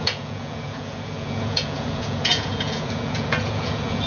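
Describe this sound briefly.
Metal spatula clanking and scraping on a flat iron griddle as pav bhaji is stirred and mashed, with a faint sizzle, over a steady low hum.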